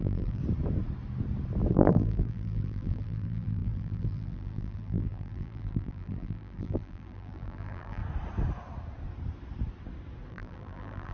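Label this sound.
wind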